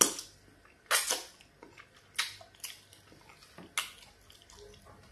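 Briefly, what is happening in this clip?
Close-up eating sounds of a person chewing meat and fufu by hand.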